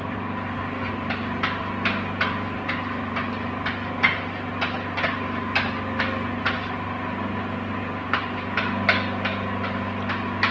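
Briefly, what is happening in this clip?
A grouting tool tapping and clicking against glazed ceramic wall tiles as grout is worked into the joints: irregular light clicks over a steady hum.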